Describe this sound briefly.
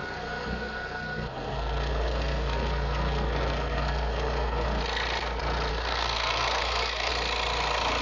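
Ryobi variable-speed scroll saw running.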